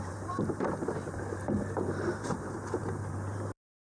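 Sea water splashing and lapping against the side of a small boat, with a few sharp splashes about a half and one and a half seconds in, over a steady low hum. The sound cuts off abruptly to silence about three and a half seconds in.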